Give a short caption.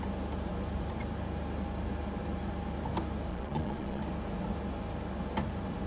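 Steady low hum and whir of laboratory equipment at an LC-MS instrument, with a few small metallic clicks of a wrench on the tubing fittings.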